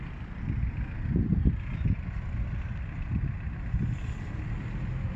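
Wind buffeting the microphone in irregular low gusts over a steady outdoor hum, while the doors of a Schindler parking-lot lift slide open.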